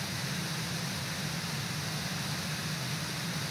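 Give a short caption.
Brooks Falls waterfall rushing steadily.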